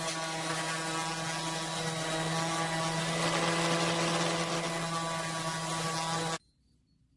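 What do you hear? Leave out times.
Hitachi SV12SD orbital pad sander running with a BMW fog light lens pressed against its coarse 100-grit sandpaper: a steady motor hum under a rough grinding rub.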